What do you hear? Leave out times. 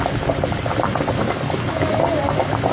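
Spaghetti at a rolling boil in a metal pot of water.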